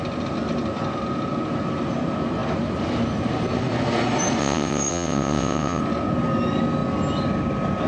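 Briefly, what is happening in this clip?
Narrow-gauge electric train: a steady electric hum with two even tones over a rumble that grows louder as a 1966 Skoda-built 1500 V DC electric locomotive rolls slowly up the track.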